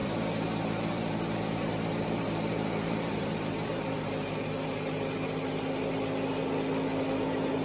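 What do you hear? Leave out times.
Small motor-driven model thresher running with a steady whine.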